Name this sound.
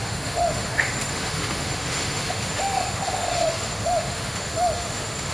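dove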